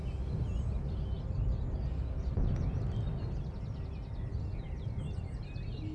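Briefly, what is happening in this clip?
Outdoor countryside ambience: birds chirping over a steady low rumble.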